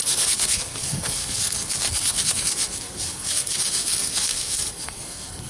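Dry tulip poplar inner bark being rubbed and pulled apart by hand into fine fibers for a tinder bundle: a dense, crisp crackling rustle that eases off about four and a half seconds in.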